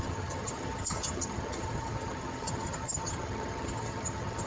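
Computer keyboard keys clicking: a few scattered, faint keystrokes as code is typed.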